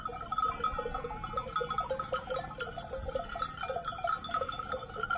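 Many bells on a grazing flock of sheep clanking and jingling without pause, overlapping at a few similar pitches.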